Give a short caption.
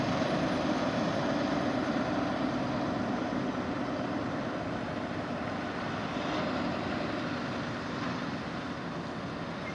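Diesel engines of semi trucks pulling out under load, a steady engine drone.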